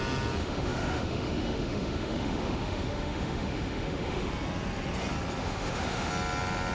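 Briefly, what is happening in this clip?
Motorcycle engine pulling hard through the gears.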